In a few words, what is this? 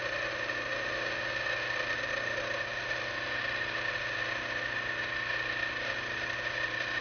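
bench grinder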